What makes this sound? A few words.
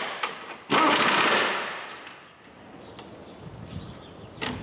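impact driver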